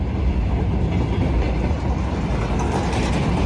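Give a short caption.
Freight train wagons (hopper cars, gondolas and flatcars) rolling past at speed: a steady rumble, with the wheels clacking over the rail joints in regular beats.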